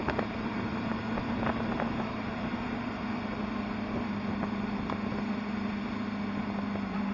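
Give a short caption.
Motorcycle engine under way, heard from on the bike.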